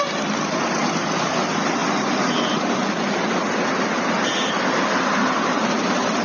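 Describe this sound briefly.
Steady traffic noise of a long column of tractors driving past on a road, with a few brief horn toots.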